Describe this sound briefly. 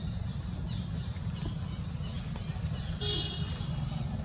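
Steady low outdoor rumble.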